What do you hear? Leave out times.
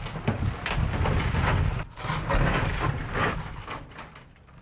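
Long aluminum scrap strips scraping and clattering against debris and the steel dumpster's edge as they are dragged out by hand, with many sharp knocks. A short lull.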